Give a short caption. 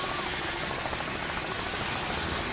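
Helicopter running steadily, a continuous low rumble of rotor and engine noise heard from close by.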